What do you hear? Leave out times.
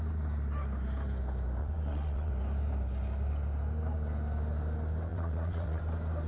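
Shantui bulldozer's diesel engine running steadily under load.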